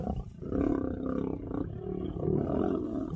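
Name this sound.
lion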